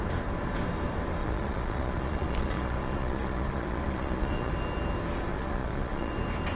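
A Wipro desktop PC's motherboard beeper sounding a repeating beep, about one every two seconds, over a steady hum, just after power-on with no display. It cuts off near the end. It is the warning that the RAM is not making contact, here because of dust on the memory module.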